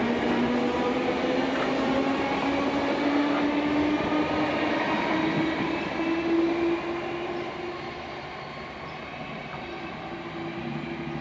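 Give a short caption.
Southern Class 377 electric multiple unit pulling away, its traction motors whining and rising steadily in pitch as it accelerates.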